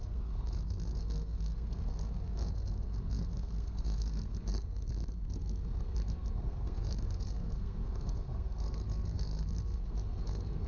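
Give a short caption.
Wind rushing over a GoPro's microphone on a racing bicycle, a steady heavy low rumble, with frequent sharp rattles and clicks from the bike on the road.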